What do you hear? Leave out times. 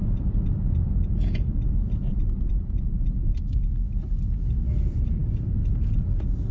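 Steady low rumble of a car driving along a road, engine and tyre noise heard from inside the car.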